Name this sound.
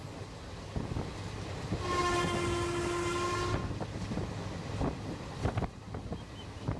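train horn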